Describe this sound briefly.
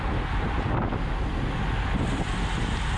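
Wind buffeting the microphone of a camera riding in a cycling peloton at about 36 km/h, with tyre and road rumble under it: a steady, loud rushing noise.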